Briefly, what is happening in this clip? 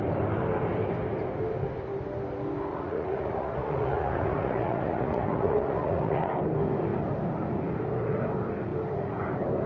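Hawker Hunter F.58A jet flying past during a display.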